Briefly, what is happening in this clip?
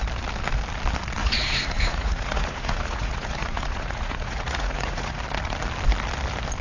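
Heavy rain falling steadily, thick with individual drops ticking on a surface.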